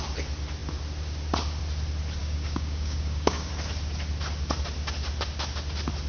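Tennis rally: sharp pops of the racket striking the ball and the ball bouncing on the hard court every second or two, with lighter scuffing footsteps in between, over a steady low hum. A short squeak comes near the end.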